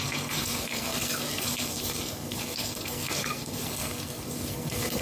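Peanuts, almonds, coconut slices, curry leaves and roasted chana dal sizzling in a little hot oil in a steel kadhai, with scattered small crackles and pops as they are stirred with a spatula.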